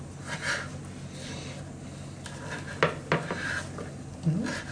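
Kitchen knife cutting sun-dried tomatoes on a wooden cutting board: several short slicing strokes, with two sharp taps of the blade on the board about three seconds in.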